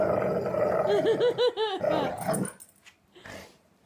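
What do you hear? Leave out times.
Dog growling in three long stretches at a person's arm reaching under the couch.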